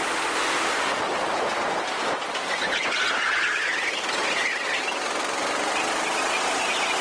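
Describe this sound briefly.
Go-kart engines running at speed, their pitch rising and falling with the revs, over a steady rush of noise.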